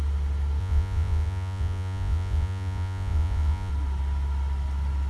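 Steady low drone of an Isuzu FVR diesel truck's engine and road noise, heard from inside the cab while it drives along at an even pace.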